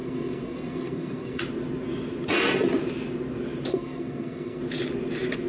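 Seasoning containers handled on a kitchen counter: a click about a second in, a louder knock about two seconds in as a container is put down, then a light tap and some rustling, over a steady low hum.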